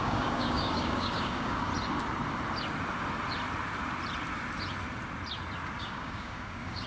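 Small songbirds chirping: many short, quick down-slurred chirps, scattered irregularly, over a low steady rushing background that slowly fades.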